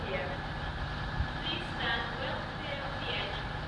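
Low, steady rumble of a distant Class 66 diesel locomotive's two-stroke V12 engine as it approaches. Faint, indistinct voices can be heard over it.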